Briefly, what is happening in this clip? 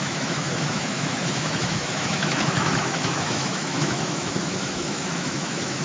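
Miniature steam train running with passengers aboard: a steady rushing noise of the wheels on the rails and the locomotive's steam.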